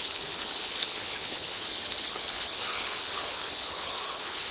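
Bratwurst sizzling faintly on a charcoal grill: a steady low hiss with scattered small crackles.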